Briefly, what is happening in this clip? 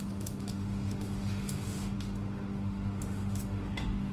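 Fingers peeling the thin shell off a raw soy-marinated prawn: small wet crackles, squishes and clicks.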